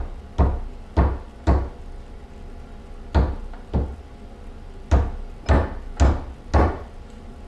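About ten sharp hammer taps in three quick bursts, on a Dana 44 differential carrier as Torq Locker parts are tapped into place.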